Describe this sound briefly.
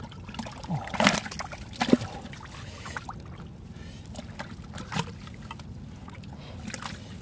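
Shallow water sloshing, splashing and trickling, with many small irregular splashes and knocks.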